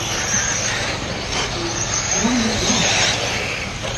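Ambience of a dirt RC race track with 1/8-scale electric buggies running: a steady high hiss with faint distant voices.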